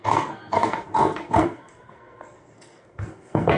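Fabric shears snipping through cotton cloth on a cutting table, four cuts in quick succession about every half second, then a pause and a couple more sharp snips or knocks near the end, the last the loudest.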